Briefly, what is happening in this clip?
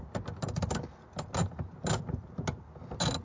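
Ratchet with a 10 mm socket clicking in short, irregular strokes as it backs out a 10 mm bolt.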